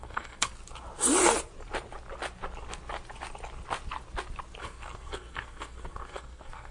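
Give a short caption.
Close-miked slurping of shrimp noodle soup noodles, with wet chewing and mouth clicks throughout.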